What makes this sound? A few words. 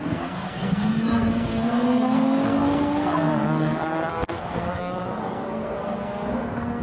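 race car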